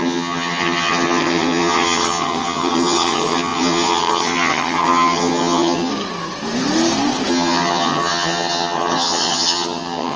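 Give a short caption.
Drift cars on track: engines revving up and down in quick, repeated swings over a steady screech of sliding tyres.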